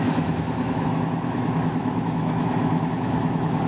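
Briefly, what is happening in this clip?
A moored motor boat's engine idling steadily, a constant even drone.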